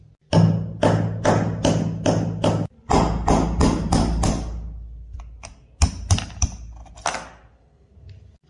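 A hammer striking a steel pin punch again and again, driving a small cross pin out of the rear of a Tokarev TT-33 pistol slide. The sharp metal taps come in three quick runs, about two to three a second, and the last run is lighter.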